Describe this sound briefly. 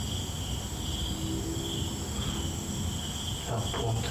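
Insects trilling faintly and steadily.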